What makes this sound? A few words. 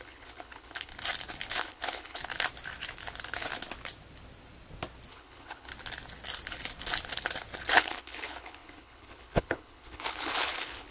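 foil wrapper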